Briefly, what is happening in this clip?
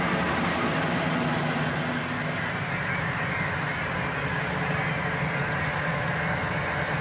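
Heavy diesel engines of wheel loaders and switcher locomotives running in a steady low drone that swells and eases as the loaders work.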